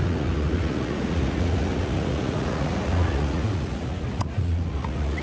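Ocean surf on the beach, a steady rushing wash, with wind buffeting the microphone in low rumbles that come and go.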